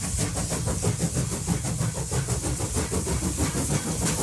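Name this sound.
train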